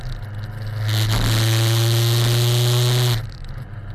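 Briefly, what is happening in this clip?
BMW K1100LT's inline-four engine under way, with rushing wind: two short bursts of acceleration, each rising in pitch.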